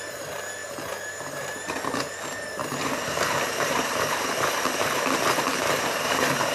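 Electric hand mixer running, its beaters whisking stiff buttercream frosting of butter and icing sugar in a bowl. The motor whine rises as the speed is turned up, gets louder with a busier rattle of beaters in the mix about two and a half seconds in, and winds down near the end.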